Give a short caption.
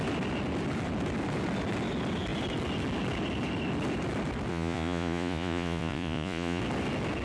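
A barrage of aerial fireworks, the shells bursting so fast that the bangs and crackle run together into one loud, unbroken din.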